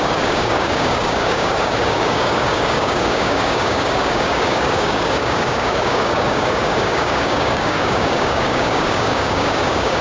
Miklinovec ul., Koprivnica, Croatia - Koprivnica waterfall
Concrete man-made waterfalls. Recorded with Zoom H2n (XY, gain on 10, on a small tripod, handheld) from the northern bank.
Koprivničko-križevačka županija, Hrvatska, 21 March 2021, 10:44